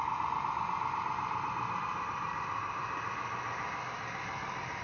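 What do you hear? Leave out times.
Radio-controlled scale heavy-haulage truck driving, with a steady motor and engine-like running sound and a wavering whine.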